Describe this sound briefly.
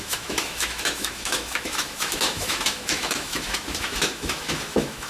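Footsteps in flip-flops along a carpeted hallway.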